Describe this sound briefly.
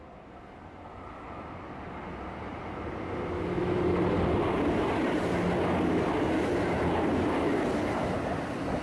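A train passing close by on steel rails.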